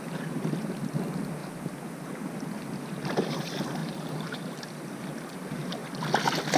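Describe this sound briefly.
Shallow bay water lapping and sloshing close to the microphone as the angler wades, with wind on the microphone. A few brief splashes break through.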